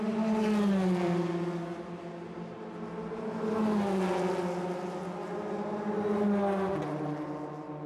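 Kyosho dNaNo 1/32 electric micro RC race cars running past on the track three times. Each pass swells to a peak, then its motor pitch slides down as the car goes by.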